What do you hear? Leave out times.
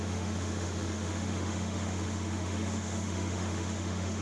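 John Deere 4620's six-cylinder turbocharged diesel engine running steadily under load as the tractor pulls a soil finisher through the ground. The drone holds an even pitch and level throughout.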